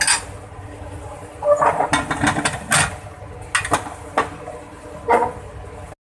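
Aluminium pressure cooker lid being handled and fitted onto the cooker to close it: a series of metal clanks and scrapes, the loudest about two and a half seconds in.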